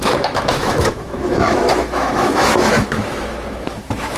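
A cardboard box being opened by hand: its lid slides and scrapes off the base, with rubbing and sharp little knocks, then quieter handling near the end.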